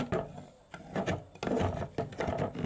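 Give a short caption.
A metal blade scraping the outer skin off a bamboo section in rapid, irregular strokes.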